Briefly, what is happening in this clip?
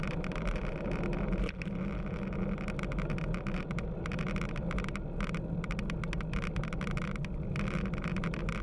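Wind buffeting a bicycle-mounted camera's microphone while riding, with tyre rumble on the road.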